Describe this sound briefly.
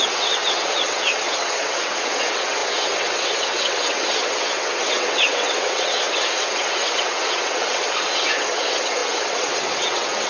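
Outdoor ambience of a steady insect chorus hiss.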